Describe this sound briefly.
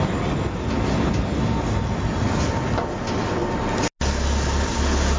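Loud engine noise with scattered metallic clanks as vehicles drive onto a steel vehicle barge.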